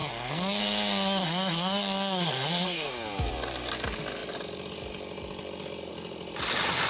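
Chainsaw cutting into a dead trunk at high revs, its note dipping and recovering several times as it bites, then dropping off the throttle with a falling pitch about three seconds in. A short, loud crash about six and a half seconds in.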